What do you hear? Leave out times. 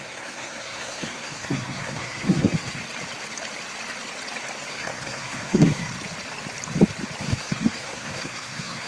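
Water of a small rock waterfall trickling and splashing over stone slabs into a koi pond, a steady rushing hiss.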